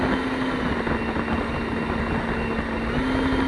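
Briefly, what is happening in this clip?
Electric ducted fan of an E-flite F-16 80 mm EDF model jet whining, heard close up from the airframe, its pitch stepping up and down with the throttle.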